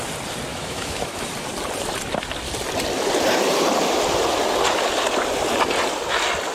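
Surf washing in over shoreline rocks, a steady hiss of foaming water that swells for a couple of seconds about halfway through as a wave comes up over the stones, with wind rumbling on the microphone.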